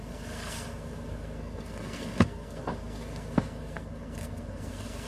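Renault Trafic's diesel engine idling steadily, heard from inside the cab, with three sharp clicks about two to three and a half seconds in as the steering-column adjustment lever is worked.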